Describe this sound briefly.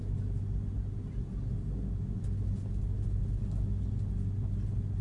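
Tejas Express passenger coach rolling slowly along the track, heard from inside the coach: a steady low rumble of the running gear with a constant hum.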